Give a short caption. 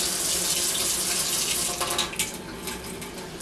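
Kitchen faucet running, its water splashing into the sink and over wet hair as conditioner is rinsed out.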